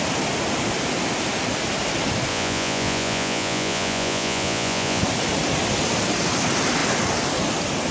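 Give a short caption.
Ocean surf breaking and washing through shallow water: a loud, steady rushing that swells a few times as waves come in.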